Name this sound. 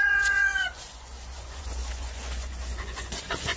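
rooster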